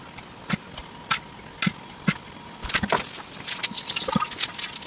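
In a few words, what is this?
clicks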